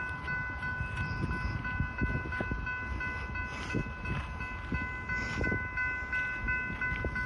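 Railroad grade-crossing bell ringing steadily at about two strikes a second, over a low rumble with scattered thumps.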